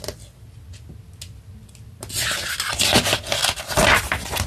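A page of a picture book being turned: paper rustling and swishing, with a sharp papery snap about four seconds in as the page comes over.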